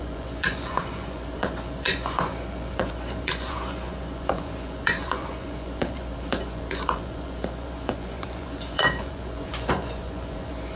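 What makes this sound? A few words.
spatula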